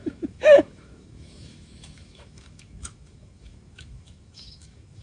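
A man laughing in quick short bursts that end in one loud burst about a second in, then scattered small crisp clicks and crunches as stir-fried grasshoppers are picked apart and eaten.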